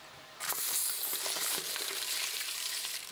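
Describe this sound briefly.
Twin-shaft shredder's steel blades catching and tearing up a rubber American football.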